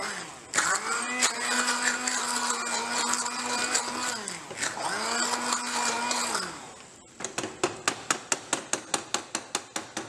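Hand blender motor whirring as it purées softened raw mango chutney in a pan. It spins up about half a second in, runs steadily, winds down briefly, then runs again until about six and a half seconds in. After it stops, a fast, even series of sharp clicks, about six a second, follows.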